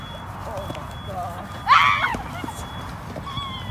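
A short, high-pitched cry that bends in pitch, about halfway through, over a steady low rumble of wind on the microphone.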